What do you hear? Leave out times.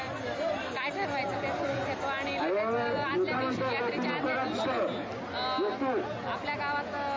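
A woman speaking into a microphone, with crowd chatter behind her.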